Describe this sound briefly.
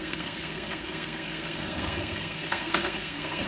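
Cubed raw chicken breast sizzling steadily in hot oil in a wok, with a few sharp clicks over it.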